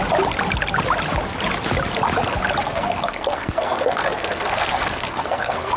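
Shallow river water running and splashing around a wading angler, with short irregular splashes at the surface.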